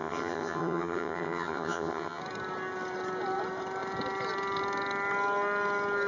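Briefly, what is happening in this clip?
Vintage single-engine biplane's piston engine running at low revs while taxiing, a steady droning hum.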